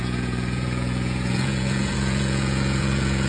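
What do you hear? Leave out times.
Side-by-side off-roader's engine running steadily as it drives across wet grass.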